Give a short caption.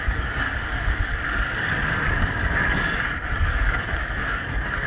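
Wind rushing over a moving action camera's microphone, mixed with skis scraping and hissing on groomed snow during a downhill run. The noise holds steady.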